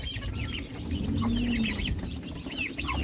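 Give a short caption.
Newly hatched Sasso × Rhode Island Red cross chicks peeping continuously in quick, high chirps, with lower clucking calls from chickens now and then.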